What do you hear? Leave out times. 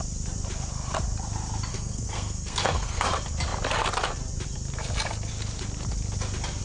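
Irregular clicks and light knocks of hard plastic toy parts being handled, over a steady low rumble and a steady high hiss.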